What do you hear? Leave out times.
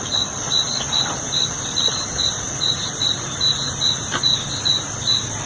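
Night insects calling together.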